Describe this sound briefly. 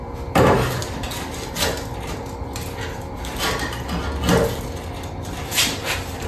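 Light knocks and clunks of a sheet-metal repair panel being handled against a pickup's bed side, about six scattered through the stretch.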